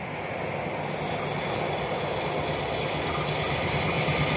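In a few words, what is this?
train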